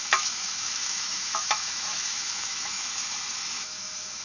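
Cubes of steak sizzling in a hot pan, a steady high hiss, with a few sharp clicks of a metal spoon stirring them about a second and one and a half seconds in. The sizzle quietens a little about three and a half seconds in.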